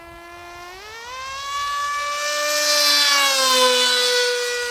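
Electric motor and propeller of a Reptile S800 RC flying wing whining at high speed. Its pitch climbs as the throttle is opened about a second in. It grows louder as the plane comes by, then drops in pitch as it passes and moves away.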